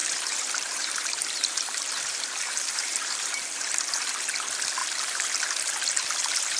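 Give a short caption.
A stream flowing steadily: an even, unbroken rush of water, mostly high-pitched, with many tiny splashes.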